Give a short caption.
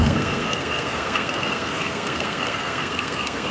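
Steady heavy rain falling.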